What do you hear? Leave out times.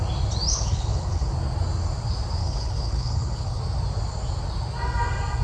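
Steady chirring of insects, crickets or cicadas, with scattered bird chirps.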